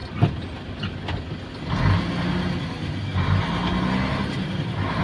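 Isuzu Giga truck's 6WA1 diesel engine heard from inside the cab, pulling on the road. A few clicks come in the first second, then about two seconds in the engine gets louder and its note shifts in pitch as it pulls.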